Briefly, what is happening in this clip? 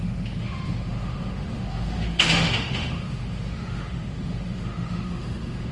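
1955 Cadillac's V8 engine running with a steady low rumble through its rusty, leaky, rattling exhaust, heard from inside the cabin.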